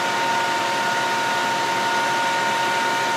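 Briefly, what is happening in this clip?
Steady drone of running machinery with a constant whine.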